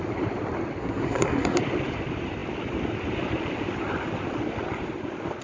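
Wind buffeting the microphone over choppy sea water splashing around the boat, with a few short clicks about one and a half seconds in.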